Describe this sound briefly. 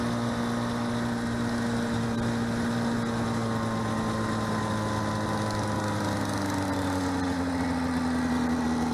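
Snowmobile engine running steadily as the sled rides across the snow.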